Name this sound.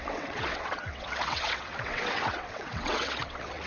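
waves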